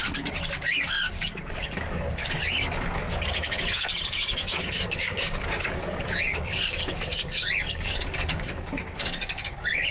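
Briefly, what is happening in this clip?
Budgerigars chirping.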